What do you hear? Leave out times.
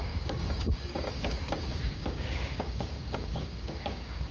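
Screwdriver turning a screw into a motorcycle's plastic body panel: scattered light clicks and taps at an uneven pace.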